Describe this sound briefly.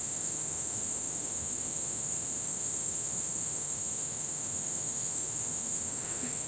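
Chorus of meadow insects chirring: one steady, high-pitched drone that holds without a break.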